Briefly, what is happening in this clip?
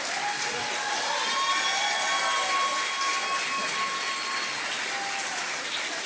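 Audience applauding steadily.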